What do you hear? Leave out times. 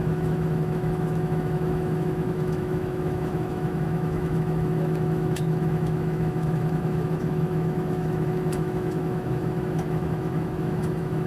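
Airliner cabin noise while taxiing: the jet engines' steady drone heard from inside the cabin, a low hum with a fainter higher tone over it.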